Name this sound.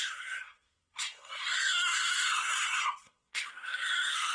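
cat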